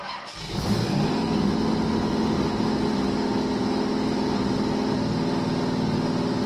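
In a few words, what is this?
car engine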